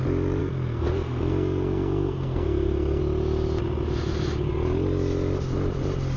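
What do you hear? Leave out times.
Small single-cylinder 70cc pit bike engine running under way, loud and close, its revs climbing in short repeated rises and dropping back as the rider works the throttle and shifts gears.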